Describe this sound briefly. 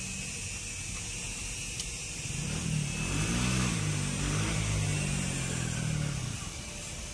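Steady background of motor-vehicle traffic.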